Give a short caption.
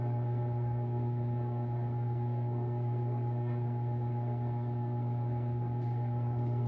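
Steady low electrical hum with a ladder of even overtones, growing slightly louder over the stretch.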